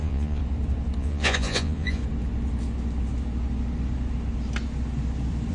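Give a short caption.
Scattered sharp clicks and knocks of a vintage Matchbox toy helicopter's plastic parts being handled, over a steady low rumble.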